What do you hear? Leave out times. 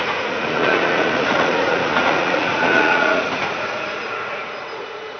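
Electric passenger train passing through a level crossing at speed.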